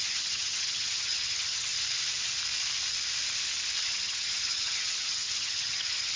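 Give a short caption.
Sausages sizzling in a hot ridged grill pan.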